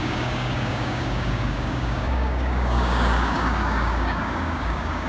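Street traffic with a steady low rumble; a car drives past close by, its sound swelling and fading again around two and a half to four seconds in.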